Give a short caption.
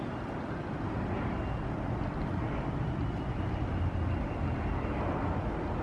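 Steady outdoor background rumble and hiss, like distant traffic, with a few faint high thin tones drifting over it.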